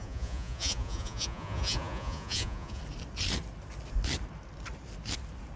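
A dethorning tool scraping the small thorns off a thick, partly woody bramble cane, in about eight short rasping strokes, one of them longer about halfway through.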